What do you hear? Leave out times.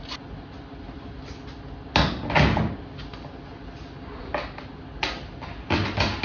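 Glue-pull dent repair tools working on an aluminium car bonnet: scattered small clicks and taps.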